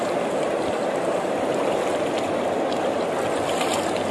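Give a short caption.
Steady rushing of a wide river's flowing water.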